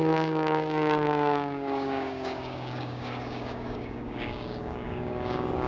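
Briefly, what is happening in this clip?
Aerobatic MXS plane's piston engine and propeller flying past.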